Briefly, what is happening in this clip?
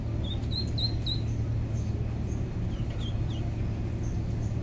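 Ducklings peeping.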